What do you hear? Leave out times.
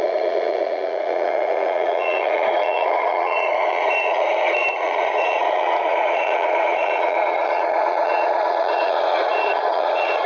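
Tamiya Scania R620 RC truck's sound unit playing a simulated diesel engine running steadily through its small speaker.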